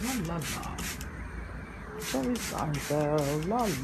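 Hand-held plastic trigger spray bottle misting plants with water: a quick run of short sprays, about four a second, with a brief pause in the middle.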